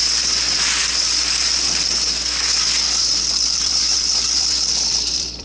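Hand-cranked lottery ball drums spinning, the numbered balls tumbling and rattling inside as a steady, dense rattling hiss that dies away near the end as the drums stop and the balls are drawn.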